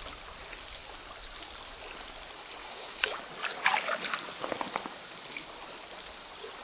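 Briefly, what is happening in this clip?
Steady high-pitched drone of cicadas.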